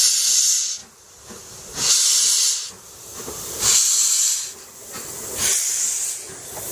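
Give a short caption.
Steam locomotive moving slowly along the platform.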